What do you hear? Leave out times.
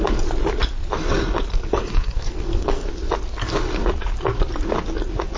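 A person eating whole roasted chicken: chewing and biting with frequent short wet clicks and crunches, and the meat pulled apart by hand.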